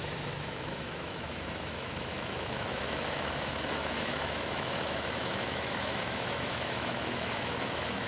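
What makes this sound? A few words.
airplane engine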